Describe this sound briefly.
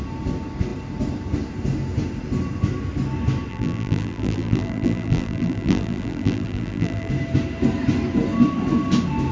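Indonesian passenger train carriage running along the track, heard from inside the coach.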